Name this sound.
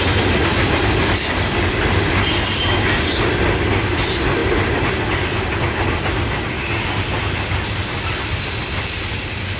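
freight train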